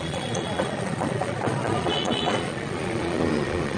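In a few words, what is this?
egg whisking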